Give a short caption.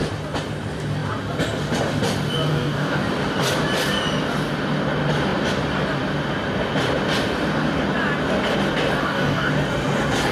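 Passenger train running on the rails, heard from inside a coach, with a steady rumble of wheels and scattered sharp clicks from the track.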